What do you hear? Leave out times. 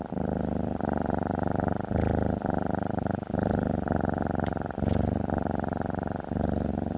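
A cat purring steadily.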